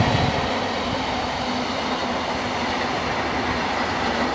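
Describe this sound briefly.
Network Rail's yellow High Speed Train measurement train, with Class 43 power cars at each end, passing at speed.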